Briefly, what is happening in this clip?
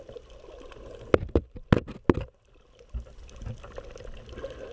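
Muffled underwater water noise picked up through a waterproof action-camera housing while snorkeling over a reef.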